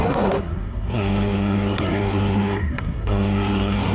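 Wooden portable Bluetooth speaker in FM radio mode: a hiss of radio static that stops about half a second in, with a couple of sharp clicks, then a steady electrical buzz from the speaker that cuts out briefly near the three-second mark and returns.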